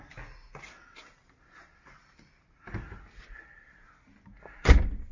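Handling noise from a handheld camera carried out through a door: scattered clicks, rustles and knocks, with a firmer knock about two and a half seconds in and a single loud thump about four and a half seconds in.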